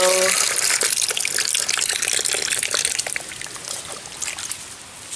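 Water from an outdoor spigot running and splashing over a plastic litter pan, with small drips and trickles; the flow drops to a fainter trickle about three seconds in.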